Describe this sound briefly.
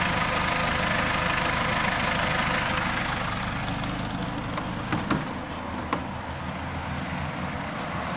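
Mazda Bongo Friendee's 2.5-litre turbo-diesel engine idling steadily.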